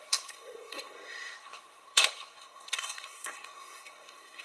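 Chopsticks clicking and scraping against plates while picking up momos: a few sharp clicks, the loudest about two seconds in.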